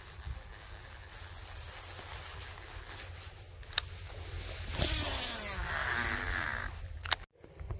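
Low wind rumble on the microphone with scattered clicks, then a baitcasting fishing reel being wound for about two seconds, a whirring ratcheting sound that rises and fades.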